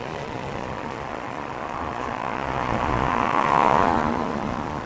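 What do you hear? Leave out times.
A car passing on a wet road.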